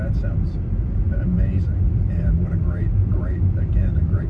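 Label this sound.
car interior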